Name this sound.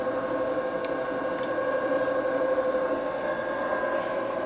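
lathe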